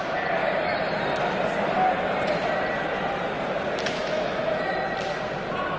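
Leather pelota struck bare-handed in a hand-pelota rally: several sharp cracks a second or so apart as the ball hits the players' hands, the front wall and the floor, over a steady crowd murmur.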